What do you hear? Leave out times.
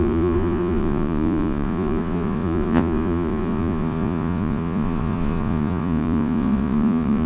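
Overhead projector's cooling fan running with a steady hum.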